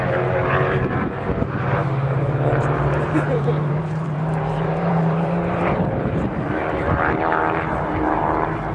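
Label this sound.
race car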